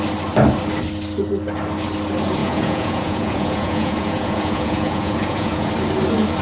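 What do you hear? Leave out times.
Water running steadily from a bathtub tap.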